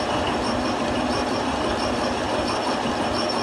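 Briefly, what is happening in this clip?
Metal lathe running with a spinning thread tap hobbing teeth into a worm-wheel blank: a steady mechanical grinding with a thin high whine.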